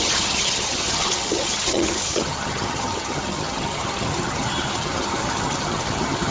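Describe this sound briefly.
Sliced onions and whole tomatoes sizzling in hot oil in an aluminium kadai, stirred with a spatula.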